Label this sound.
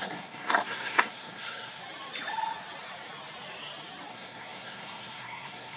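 insects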